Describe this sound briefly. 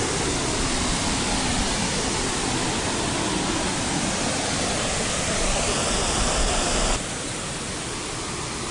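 Steady rushing of a waterfall close by, an even roar of falling water.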